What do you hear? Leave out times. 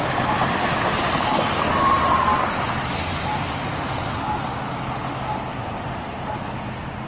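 Road traffic: cars driving past and idling, a steady hum of engines and tyres.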